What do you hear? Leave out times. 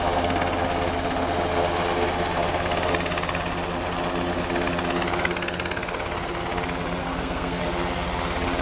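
Coastguard search-and-rescue helicopter hovering low overhead, its rotors and turbines running in a steady, loud drone with no break.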